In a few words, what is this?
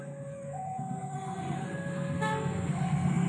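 passenger train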